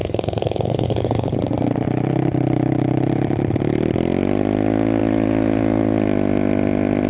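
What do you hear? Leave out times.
Tuned 200cc single-cylinder engine of a Yamaha Mio automatic drag scooter running as the bike rolls along.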